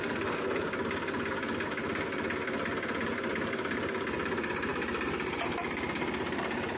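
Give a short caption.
Massey Ferguson 7250 tractor's three-cylinder diesel engine running steadily.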